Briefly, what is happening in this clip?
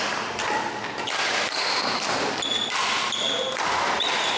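Badminton rally in a large echoing hall: repeated sharp racket strikes on the shuttlecock and short high squeaks of court shoes on the wooden floor, with voices of other players throughout.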